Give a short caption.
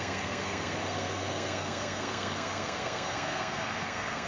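The twin Pratt & Whitney PT6A turboprops of a Beech C90B King Air running at taxi power: a steady propeller buzz over a thin, high turbine whine as the aircraft moves off.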